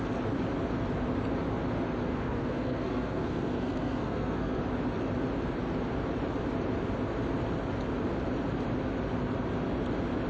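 Steady engine drone with a constant low hum, unbroken and unchanging throughout.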